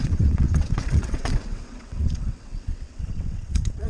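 Mountain bike riding fast down a dirt singletrack, heard from a helmet-mounted camera: a loud, uneven rumble with irregular knocks and rattles as the bike goes over bumps.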